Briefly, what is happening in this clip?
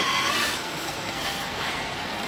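Metal spatula scraping and tapping on a crepe griddle while a crepe is folded, a few sharp clicks over a steady background hum.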